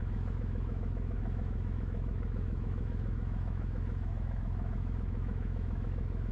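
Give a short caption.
Motor boat's engine running steadily under way, loud and unbroken, with water rushing past the hull.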